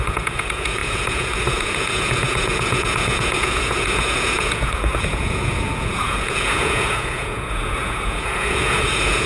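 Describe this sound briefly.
Wind buffeting the microphone of a pilot-mounted camera during a speed-wing glide.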